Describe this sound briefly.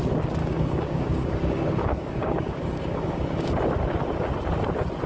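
Motorbike riding along a street.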